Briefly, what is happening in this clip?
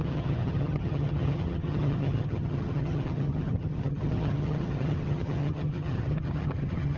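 Motor scooter riding at road speed: wind buffeting the microphone over the steady hum of the scooter's engine.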